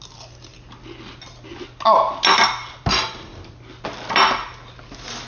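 Metal spoon clinking against a glass cereal bowl: several sharp clinks in the second half, after a quiet start.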